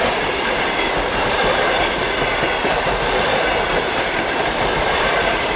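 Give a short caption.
Passenger coaches of a locomotive-hauled train rolling past close by: a loud, steady rumble of wheels on rails.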